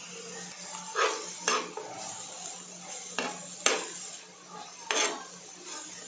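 A spatula stirring and scraping chopped vegetables in a nonstick frying pan: about five short scrapes with a sharp knock about four seconds in, over a low steady hum.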